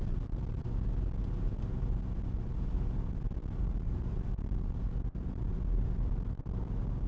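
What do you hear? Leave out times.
1973 Chrysler Newport's 400 cubic-inch big-block V8 cruising at a steady highway speed, near 2700 rpm, with road noise: an even, unbroken drone.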